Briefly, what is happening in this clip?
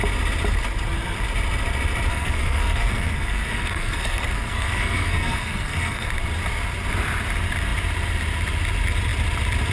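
Riding on a Yamaha XT1200Z Super Ténéré: a steady low wind rumble on the microphone, with the bike's parallel-twin engine running beneath it and shifting in pitch now and then.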